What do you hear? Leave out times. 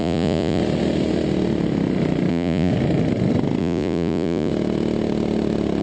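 Racing kart engines at close quarters, heard from onboard a kart at race pace.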